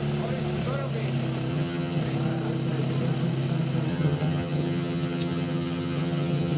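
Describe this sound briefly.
Portable fire pump's engine running hard while it drives water through the hoses in a fire-sport attack.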